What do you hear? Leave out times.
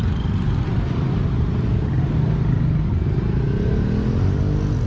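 Street traffic of motorbikes and scooters, a steady low engine rumble.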